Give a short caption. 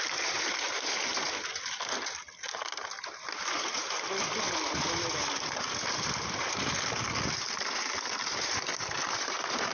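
Crumpled plastic sheeting crinkling and crackling as rubbish is handled and gathered up, with dry debris crunching.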